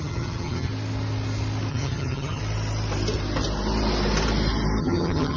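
Kubota U10-3 micro excavator's small three-cylinder diesel engine running with a steady hum. It grows louder through the middle and eases back slightly near the end.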